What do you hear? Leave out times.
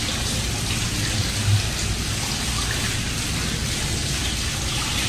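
Water fountain splashing steadily, a continuous even hiss of falling water.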